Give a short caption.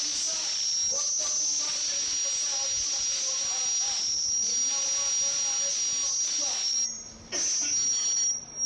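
A man's voice chanting in long, held notes through a microphone and loudspeaker, over a steady high-pitched whine and hiss from the sound system.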